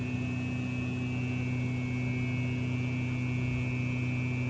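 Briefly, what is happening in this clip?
Haas VF-3YT/50 CNC vertical mill running with coolant spraying inside its enclosure: a steady low hum with a high whine over an even hiss.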